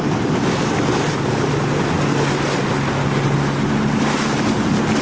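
Panga fishing boat running at speed: a steady engine hum under the rush of water along the hull, with heavy wind buffeting the microphone.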